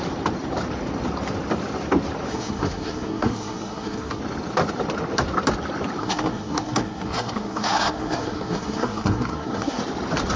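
A lobster-pot line being hauled in by hand over a small boat's gunwale. Scattered sharp knocks and clicks sound over a steady wash of water and wind.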